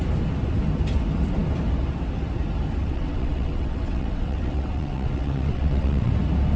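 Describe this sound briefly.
City route bus running along a street, heard inside the cabin from the front.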